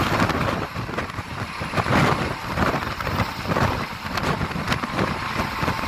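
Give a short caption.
Wind rushing over a microphone held out of the window of a bus travelling fast, mixed with road and engine noise, fluttering and gusting throughout.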